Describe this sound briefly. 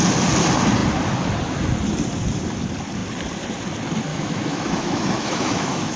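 Small Baltic Sea waves washing in over a stony shore of pebbles and boulders.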